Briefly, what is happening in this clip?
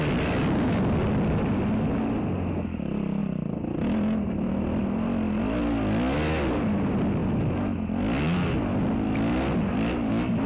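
Dirt bike engine running hard, revving up and dropping back again and again as it is ridden along a dirt trail.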